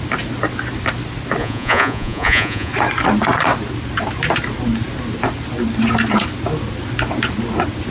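Kittens pawing at a plastic cat track toy: scattered, irregular clicks and taps of plastic, busiest about two and a half to three and a half seconds in, over a faint low hum.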